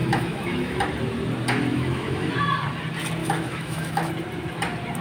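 Steady, evenly spaced ticking, about three ticks every two seconds, over a low murmur.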